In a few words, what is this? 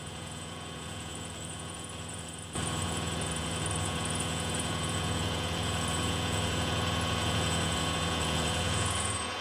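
milling machine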